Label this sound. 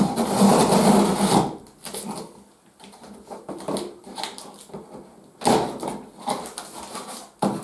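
cardboard box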